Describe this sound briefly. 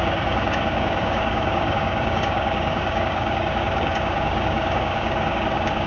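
Heavy-haulage truck's diesel engine idling steadily with a clattering note.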